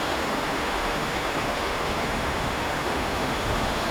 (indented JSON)
{
  "title": "大武鄉加津林溪, Taitung County - On the river bank",
  "date": "2018-04-13 16:48:00",
  "description": "On the river bank, Bird call, Stream sound, Dog barking\nZoom H2n MS+XY",
  "latitude": "22.41",
  "longitude": "120.92",
  "altitude": "43",
  "timezone": "Asia/Taipei"
}